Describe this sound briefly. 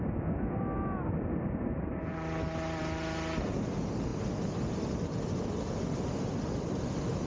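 Steady, unbroken roar of a hot air balloon's inflation: the inflator fan's engine and the propane burner blowing hot air into the envelope as it fills and stands up.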